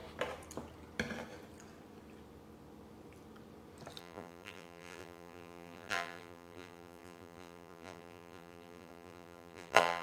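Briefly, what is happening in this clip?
Close-miked eating: quiet chewing and biting with scattered clicks, and a plastic serving spoon knocking and scraping on a food tray.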